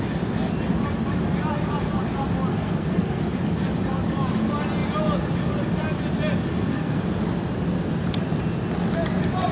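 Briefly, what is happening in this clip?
Distant spectator chatter and players' calls across a soccer pitch over a steady outdoor hum.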